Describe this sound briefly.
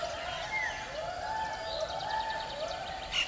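Wild calls in the forest.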